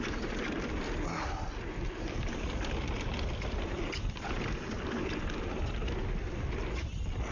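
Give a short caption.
Mountain bike descending a packed-dirt flow trail at speed: continuous loud rumble of knobby tyres on dirt and rattle of the bike, with heavy wind noise on the microphone.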